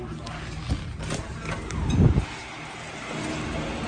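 A door being opened and passed through: a few sharp latch clicks, a short creak, and a heavier low thump about two seconds in.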